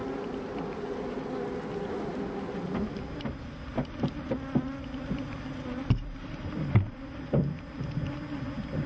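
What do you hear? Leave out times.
A mass of honeybees buzzing around opened hives, a dense steady hum: the bees are stirred up by the honey harvest.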